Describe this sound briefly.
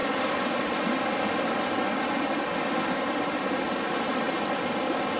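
The Piedra River rushing past in fast, high water, a steady unbroken noise of whitewater.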